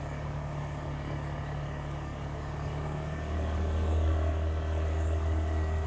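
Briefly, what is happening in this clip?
Quad bike engine running steadily while riding along a dirt track.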